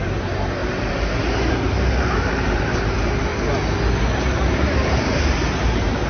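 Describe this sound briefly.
Road traffic on a city street.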